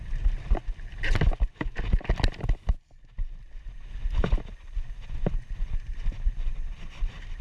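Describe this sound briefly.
Scott Scale 960 hardtail mountain bike ridden fast over a dirt track.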